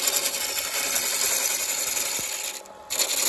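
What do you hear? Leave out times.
Turning tool cutting a spinning wooden blank on a wood lathe: a steady scraping, shaving noise, broken a few times by brief gaps where the tool comes off the wood.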